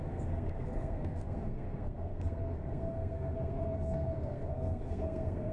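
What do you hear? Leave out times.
Cabin of a moving trolleybus: a steady low rumble of the ride, with a steady whine from the electric drive held at one pitch.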